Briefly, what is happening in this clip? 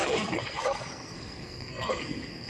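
Shallow river water sloshing and splashing in irregular bursts as people wade through it, with water dripping back into the river. A faint steady high tone runs underneath.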